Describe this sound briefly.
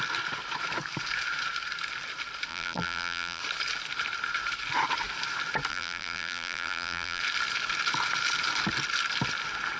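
Mountain bike descending a rough dirt singletrack, heard from a camera mounted on the bike: frequent rattling clicks and knocks as it goes over bumps, over a steady high buzz.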